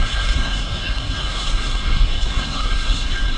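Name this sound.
freight train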